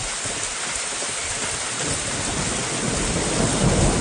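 Steady rain with thunder rumbling in about halfway through and growing louder: the thunder of a close lightning strike, just on the other side of the house.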